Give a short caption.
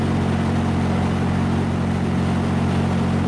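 Mobile wood chipper running at a steady speed: a loud, constant engine drone that neither rises nor falls.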